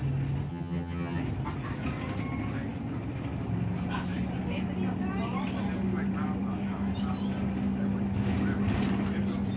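A bus's engine and road noise heard from inside the cabin while the bus drives along. About three and a half seconds in, the engine's hum steps up to a higher, steady note as it accelerates.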